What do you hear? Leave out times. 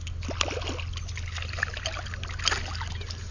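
Short, scattered splashes and sloshing of water from a hooked smallmouth bass thrashing at the surface as it is played in, over a steady low rumble.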